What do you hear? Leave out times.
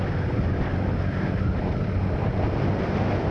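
Motorcycle cruising steadily, its engine and road noise under heavy wind buffeting on the microphone. Three brief high beeps cut through along the way.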